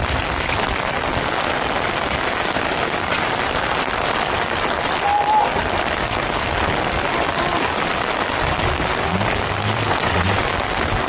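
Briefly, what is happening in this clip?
Steady rain falling, an even hiss throughout, with a few brief knocks.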